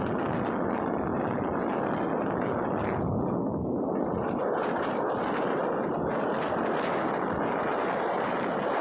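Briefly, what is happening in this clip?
Loud, steady wind buffeting on a phone microphone carried on a moving motorcycle, drowning out everything else.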